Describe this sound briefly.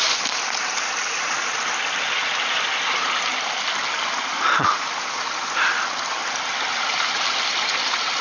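Steady rushing of a flowing stream.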